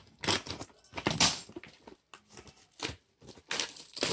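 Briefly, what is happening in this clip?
Brake-shoe packaging being cut and torn open with a knife, rustling and crinkling in irregular bursts with a few sharp clicks.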